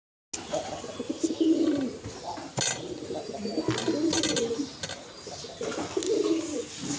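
Domestic pigeons cooing, low wavering calls repeating every second or two, with two sharp clicks about two and a half and four seconds in.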